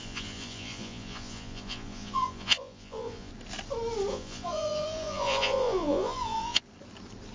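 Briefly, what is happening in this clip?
Puppies whimpering and whining in play, a run of high cries that slide in pitch.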